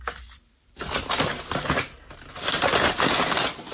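Paper takeout bag rustling and crinkling in irregular crackles as containers are pulled out of it, starting about a second in.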